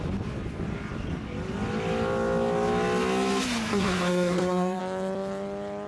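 VW Golf Mk2 race car engine, pulling hard as the car approaches, its note rising steadily. The note falls sharply as the car passes close by, about three and a half seconds in, then holds lower as it moves away.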